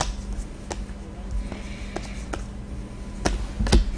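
Sports trading cards being flipped through by hand: a handful of faint, sharp clicks as card edges snap past one another, with the loudest clicks near the end.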